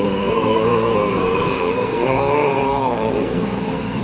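Small dog vocalising with long, wavering moans that slowly rise and fall in pitch.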